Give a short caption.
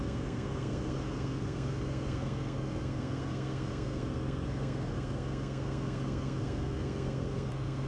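Cessna 180's six-cylinder engine and propeller droning steadily at climb power just after takeoff.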